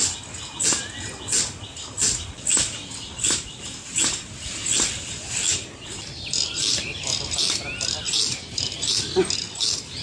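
Crop sprayer being worked to spray litchi fruitlets, making a rhythmic hiss about three times every two seconds.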